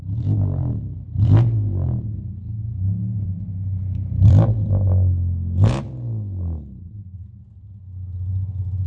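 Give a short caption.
Dodge Polara RT's six-cylinder engine idling steadily.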